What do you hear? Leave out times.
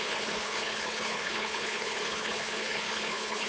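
NutriBullet blender motor running steadily at full speed, blending a watery dressing of pumpkin seeds, hemp hearts and citrus juice.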